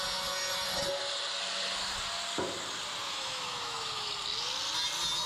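Electric angle grinder in a metal workshop, a steady whirring hiss of power-tool noise. A little under two and a half seconds in there is a sharp knock, after which a motor tone slowly falls in pitch and then rises again.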